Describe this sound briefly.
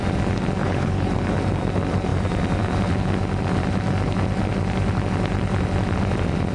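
Multirotor drone's electric motors and propellers running with a steady drone-like hum, recorded on the drone itself, with wind noise on the microphone.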